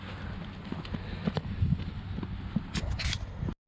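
A football kicked in a field goal drill: one sharp impact of the foot on the ball about one and a half seconds in.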